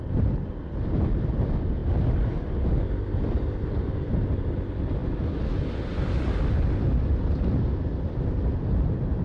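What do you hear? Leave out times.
Wind rushing and buffeting the microphone on a moving motor scooter, over the low running noise of the engine and tyres.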